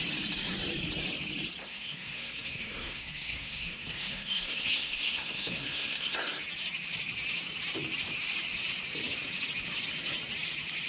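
Steady high-pitched outdoor hiss with a faint low rumble beneath it, and one soft knock about six seconds in.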